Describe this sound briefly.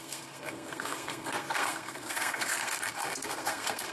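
Cardboard hobby box and foil-wrapped card packs being handled: scraping and rustling with scattered sharp taps and clicks.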